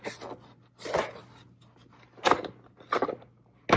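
A stiff fabric-covered lampshade panel rustling and crinkling as it is flexed and handled, with a few short, irregular crackles and clicks, the sharpest near the end.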